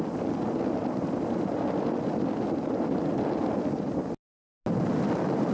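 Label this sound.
wind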